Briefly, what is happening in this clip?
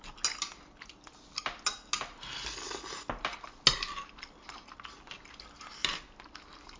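Table eating sounds: metal chopsticks and a spoon clicking and scraping on ceramic bowls and plates, with chewing of raw oysters.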